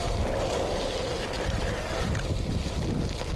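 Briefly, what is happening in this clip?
Wind buffeting an action camera's microphone as a mountain bike rolls over a gravel trail, with a steady low rumble from the tyres on the gravel and scattered small clicks and rattles.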